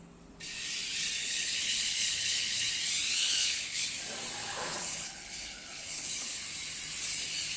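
Steady high hiss that starts abruptly about half a second in and runs on almost to the end.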